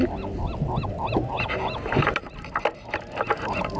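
Many short animal calls repeating rapidly, several a second, with sharp clicks and knocks among them.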